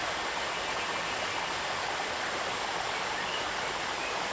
種瓜路, 桃米里草楠 - Sound of water and Cicada
Cicada sounds, Sound of water
Zoom H2n MS+XY
Nantou County, Taiwan, May 2016